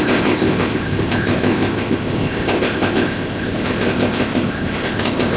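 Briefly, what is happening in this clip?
Covered hopper cars of a CN freight train rolling past, a steady rumble with the clack of wheels over the rail joints.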